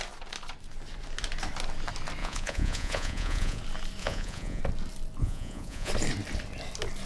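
Paper crinkling and rustling with many small clicks as raw steaks are wrapped by hand in butcher paper, with a sharper crackle near the end.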